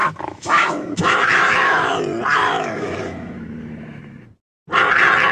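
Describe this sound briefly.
Cheetah growling and snarling.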